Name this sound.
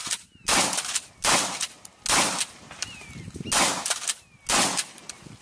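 shotgun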